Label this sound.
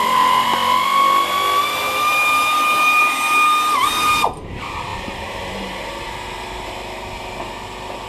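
power drill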